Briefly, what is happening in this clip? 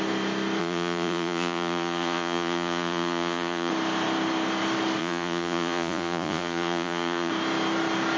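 GM 6V53 Detroit Diesel two-stroke V6 running under load, heard from inside the truck cab while driving, with a steady engine note.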